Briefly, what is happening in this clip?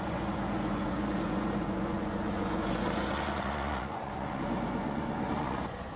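Heavy off-road trial truck's diesel engine running under load as it climbs through mud and over dirt mounds. The engine sound changes abruptly several times.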